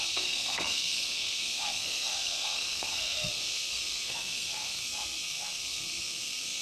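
Steady, high-pitched insect chorus filling the background, with a single knock about half a second in and faint short chirps scattered through.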